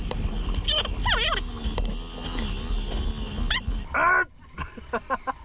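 A man laughing loudly in long bending whoops, over the low rumble of a motorcycle engine and wind. About four seconds in the rumble falls away and the laugh breaks into a quick run of short "ha-ha" bursts.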